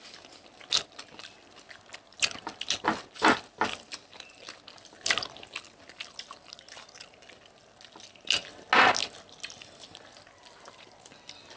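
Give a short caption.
Close-miked eating: two people chewing mouthfuls of rice and fish curry eaten by hand, with occasional crunches. The sounds come in short, irregular bursts with quiet gaps.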